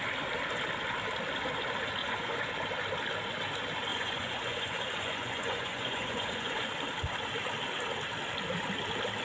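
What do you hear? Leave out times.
Shallow stream running over rock ledges and small cascades: a steady rush of water.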